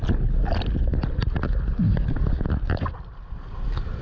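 Water splashing and churning around a waterproof action camera as a surfer paddles with both arms, a run of quick splashes over a low rumble of water buffeting the camera. The sound drops briefly about three seconds in, then picks up again.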